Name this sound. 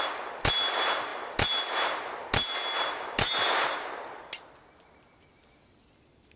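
pistol gunshots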